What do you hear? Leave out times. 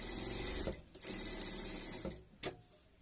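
Industrial straight-stitch sewing machine sewing a seam through three layers: non-woven TNT, acrylic batting and lining.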